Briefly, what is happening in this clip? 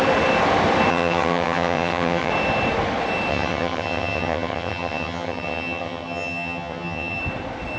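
NJ Transit multilevel commuter train with its ALP-45A locomotive pulling away along the track, its rumble fading steadily as it leaves.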